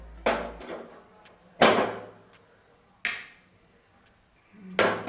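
Metal pan supports being set down onto a stainless-steel gas stove top: five sharp clanks, each ringing briefly.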